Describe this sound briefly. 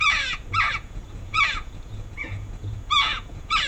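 Jackdaws giving short, harsh calls, each dropping in pitch, about eight in quick succession.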